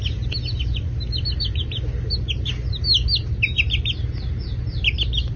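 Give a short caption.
Young chickens cheeping: quick runs of short, high-pitched peeps, over a steady low hum.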